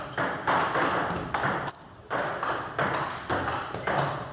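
Table tennis balls clicking off paddles and table tops in rallies: quick, hard taps, several a second and unevenly spaced. A brief, loud, high squeak comes about two seconds in.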